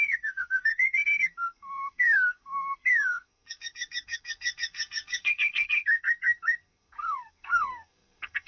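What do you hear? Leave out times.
Black-throated laughingthrush singing loudly: rising-and-falling whistled phrases alternating with long runs of fast repeated chattering notes, with a few short pauses.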